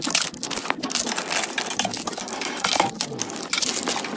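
Rustling, crinkling and many light clicks of hands handling a new hybrid battery pack and its cardboard packaging.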